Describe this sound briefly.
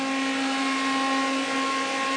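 Mori Seiki CL-153M CNC lathe running with its live tool spinning: a steady, even machine hum with a clear pitched whine, very quiet for the machine.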